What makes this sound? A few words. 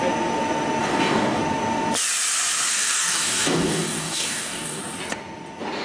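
roll forming machine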